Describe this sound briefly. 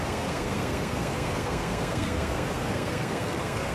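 Turbulent floodwater rushing and churning out below a barrage's spillway, a steady rushing with no break.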